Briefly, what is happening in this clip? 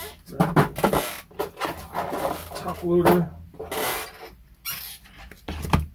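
Soft plastic trading-card sleeves being handled as a card is sleeved: irregular rustling, rubbing and small squeaks of plastic.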